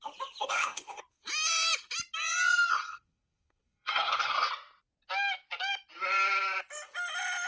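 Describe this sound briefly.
A rapid string of many different farm animal calls, one after another with short pauses between them.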